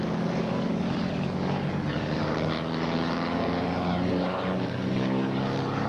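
Engines of vintage sports racing cars running at speed as they lap a race circuit, a loud steady drone with a slight dip in loudness about four and a half seconds in.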